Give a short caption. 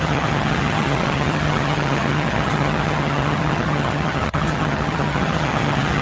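Steady rushing noise from a nature ambience track.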